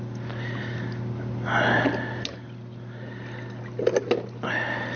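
Water sloshing and splashing in a pool skimmer as hands lift out the Vac-MATE plate and basket, with two splashy bursts, one about one and a half seconds in and one near the end.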